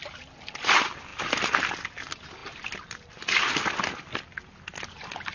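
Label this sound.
water splash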